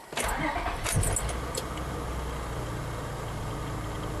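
2000 Acura 3.2 TL's V6 engine starting about half a second in, catching quickly and settling into a steady idle. With new camshaft and crankshaft position sensors fitted, it starts smoothly: the ignition timing sounds good.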